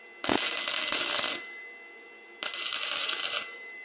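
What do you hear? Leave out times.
Stick (shielded metal arc) welding: short tack welds.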